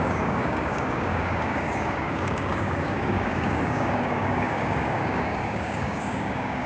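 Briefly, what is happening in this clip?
Road traffic.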